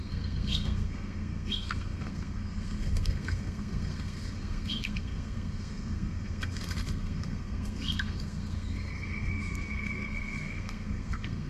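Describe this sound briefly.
Songbirds giving short, scattered chirps and calls.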